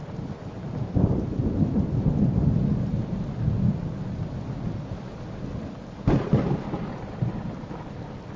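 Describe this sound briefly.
Thunderstorm.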